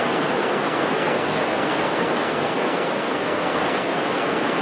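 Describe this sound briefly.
Steady rushing of whitewater as a small waterfall cascades over rock ledges.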